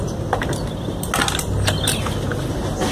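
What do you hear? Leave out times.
Metal hand tools clicking and knocking on the intake manifold bolts of a BMW 320d E46 as the manifold is unbolted.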